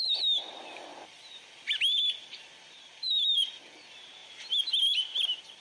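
Pine grosbeaks calling: four short phrases of clear whistled notes, some sliding down in pitch and some wavering.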